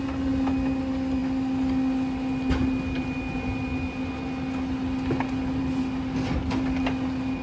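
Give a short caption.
Pak-Mor rear loader garbage truck's packer crushing plywood and construction debris in the hopper.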